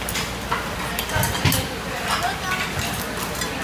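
Restaurant table noise: scattered clicks and clinks of chopsticks, ladles and dishes against a murmur of voices and a steady low room hum, with one louder clack about one and a half seconds in.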